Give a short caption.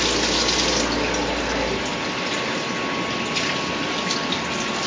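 Honing fluid streaming from the coolant hoses and splashing inside the enclosure of a Sunnen SV-30 CNC vertical hone, as a steady pouring hiss.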